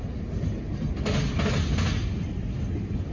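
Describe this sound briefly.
Norfolk Southern Triple Crown RoadRailer intermodal train rolling past at a steady pace.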